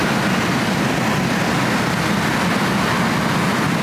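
Twin-turbo V8 of a tuned Mercedes-Benz CLS 550, heard from inside the cabin, running at high speed with heavy road and wind noise: a steady, loud rumble.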